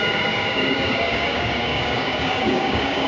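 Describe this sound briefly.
Semboku electric train pulling out of the station: the traction motors whine, rising in pitch as it accelerates.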